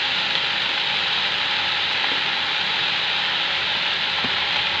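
Chopped vegetables sizzling in a kadhai with a little oil over a high gas flame, a steady even hiss.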